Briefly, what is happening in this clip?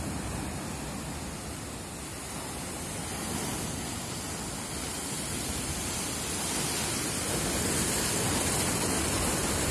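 Sea surge flooding over land: a continuous rush of churning surf and running water.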